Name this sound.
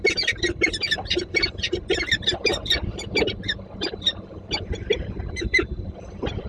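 falcon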